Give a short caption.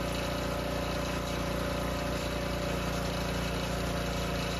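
DR K28 Pro log splitter's small gas engine running steadily, with a few sharp wooden knocks as split pieces and logs are handled on the splitter.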